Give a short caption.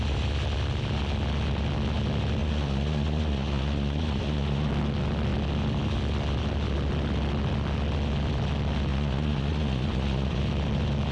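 Tecnam P2002's Rotax 912 engine and propeller running at full power, a loud steady drone with wind rushing past, through the takeoff roll and climb-out of a touch-and-go.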